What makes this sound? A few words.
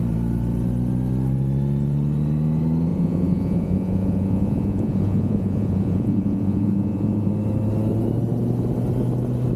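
motorcycle engine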